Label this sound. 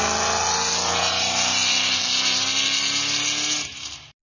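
car exhaust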